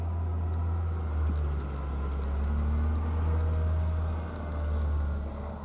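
Diesel engine of a Volvo wheel loader, fitted with a snow-plough blade, running with a strong steady low drone as the machine pushes snow and passes close by.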